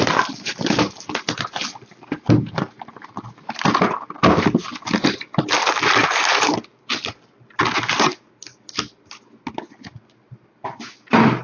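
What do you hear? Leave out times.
Foil-wrapped Upper Deck hockey card packs and their cardboard hobby box being handled: irregular crinkling and rustling with light knocks as the packs are pulled out and stacked.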